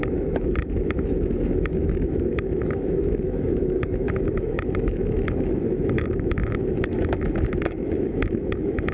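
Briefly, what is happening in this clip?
Wind and road noise on a bicycle-mounted GoPro Hero 3+ during a road race: a steady muffled rush with frequent irregular clicks and rattles.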